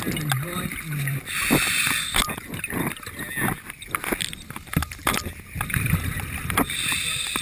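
Muffled underwater noise through a hand-mounted GoPro housing as a diver moves inside an intake pipe: a low rumble with gurgling and scattered sharp clicks and knocks.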